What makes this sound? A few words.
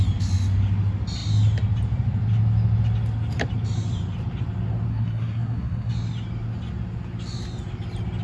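vehicle, bird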